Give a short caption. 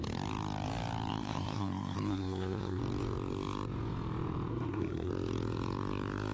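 Honda CRF110 pit bike's small single-cylinder four-stroke engine being ridden hard, its pitch repeatedly rising and falling as the throttle is opened and rolled off.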